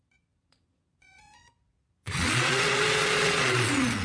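A brushless controller powering up with a quick run of stepped beeps. Then the Parkside Performance angle grinder's brushless motor and gear head spin up fast, run steadily for about a second with a high whine, and coast down as the pitch falls.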